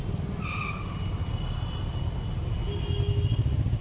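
Low, steady rumble of motor vehicle engines in street traffic, with one engine's rapid, even pulsing beat growing louder from about three seconds in.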